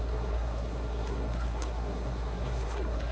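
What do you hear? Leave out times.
A steady low hum, like a running motor, unchanging throughout.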